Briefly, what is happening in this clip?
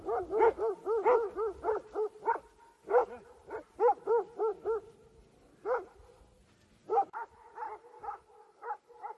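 Dogs barking at a bear in a long string of short, fast barks.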